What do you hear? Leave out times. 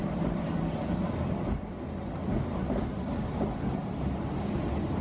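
Matterhorn Gotthard Bahn train climbing the Oberalp line, heard from inside the carriage: a steady running rumble of wheels and car body, with a thin, steady high whine above it.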